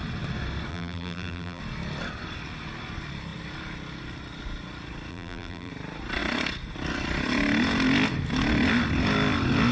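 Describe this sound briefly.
2005 Yamaha YZ450F's single-cylinder four-stroke engine being ridden hard, the engine note rising and falling as the throttle is worked.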